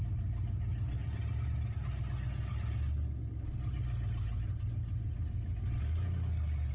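Old Ford pickup's carbureted engine running with no exhaust system fitted, loud and unmuffled; its note shifts near the end.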